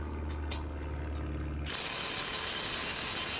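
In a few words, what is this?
impact wrench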